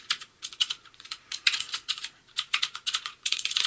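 Typing on a computer keyboard: quick, uneven bursts of key clicks with short pauses between them, densest near the end.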